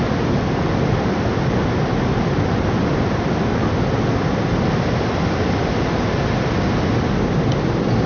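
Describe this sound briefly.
River water rushing, a steady even noise that does not let up.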